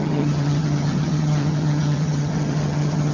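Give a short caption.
Diesel engine of a Wirtgen SP-15 slipform kerb paver running steadily under working load, a constant low hum.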